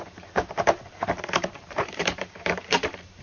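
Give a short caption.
A cat scratching its claws on a corrugated cardboard scratcher.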